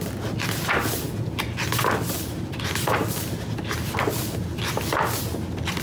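Pages of a hardcover book being leafed through: a series of short papery swishes and rustles, roughly one a second.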